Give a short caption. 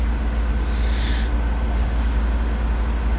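Parts washer running steadily in the shop.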